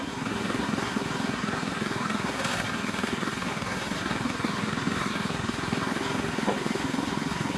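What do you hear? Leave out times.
Small gasoline engine of a Split Fire 2265 hydraulic log splitter running steadily, with a few sharp knocks over it.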